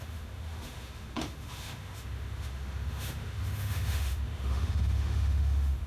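A steady low rumble that swells about three and a half seconds in, with a few light taps and rustles as a block of floral foam and sprigs of leaves are handled.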